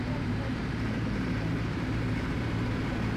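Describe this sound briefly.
Tractor engines running at a steady working speed, a constant low drone with no revving or pauses.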